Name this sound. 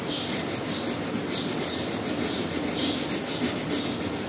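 coloured pencil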